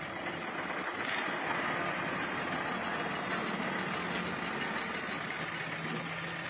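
Diesel engines of a backhoe loader and a dump truck running steadily while the loader lifts a bucket of debris into the truck, with a low steady hum that comes through more strongly in the second half.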